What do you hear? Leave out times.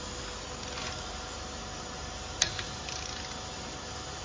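Steady background hum, like a fan or ventilation.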